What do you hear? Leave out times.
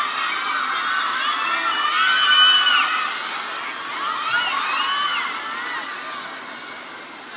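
Concert audience of fans shouting and cheering between songs: many high voices call out over one another.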